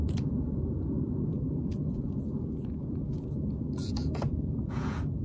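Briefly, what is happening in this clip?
Stabilo Boss pastel highlighter's felt chisel tip scratching across notebook paper in short strokes and zigzags, with a couple of sharp ticks, over a steady low rumble.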